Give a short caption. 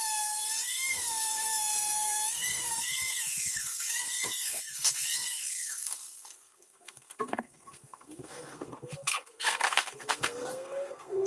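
Electric angle grinder cutting sheet metal for a patch panel. Its whine dips and recovers as the wheel bites, over a high hiss.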